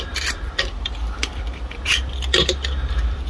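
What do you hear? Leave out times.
White plastic insulating pieces being picked and pulled by hand out of the slots of a refrigerator compressor motor's steel stator core. Faint, irregular clicks and scratches of plastic against the steel laminations.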